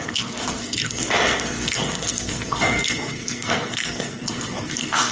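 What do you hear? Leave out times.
Eating by hand from a shared spread on a plastic table cover: soft, irregular crunches, crackles and rustles as food is picked up and chewed.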